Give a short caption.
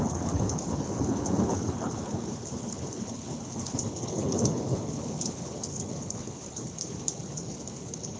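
Thunderstorm.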